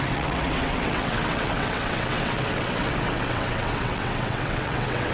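Motorbike engine running steadily at low speed in dense city traffic, over a wide hiss of surrounding traffic.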